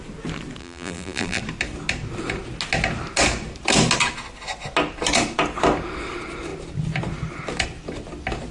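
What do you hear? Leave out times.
Scattered clicks and knocks of a screwdriver and metal parts as the flue elbow's flange is screwed down onto the sheet-metal top of a gas water heater.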